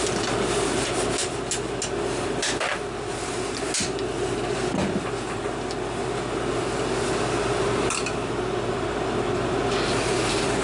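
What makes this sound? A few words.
metal clinks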